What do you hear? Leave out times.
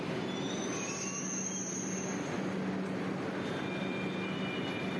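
Underground metro train running into the platform and slowing, a loud steady rumble of wheels on rail with thin high squealing tones coming and going.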